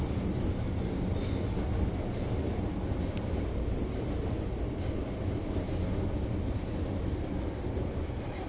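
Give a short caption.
Kita-Osaka Kyuko 9000 series subway train running, heard from inside the car: a steady rumble with rail noise.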